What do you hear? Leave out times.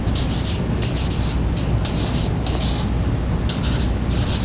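Marker pen writing on a flip-chart paper pad: a run of short, faint, scratchy strokes, coming in irregular clusters.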